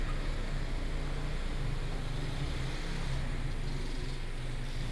新城新豐宮, Baoshan Township - Small village
In the square of the temple, Small village, Chicken cry, Dog sounds, Bird call, Traffic sound, Binaural recordings, Sony PCM D100+ Soundman OKM II
Baoshan Township, Hsinchu County, Taiwan, 15 September